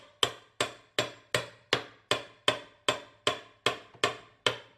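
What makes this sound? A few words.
hammer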